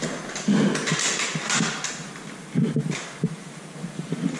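Clear plastic food container handled and lifted, its thin plastic crackling and clicking irregularly, with a sharp click near the end.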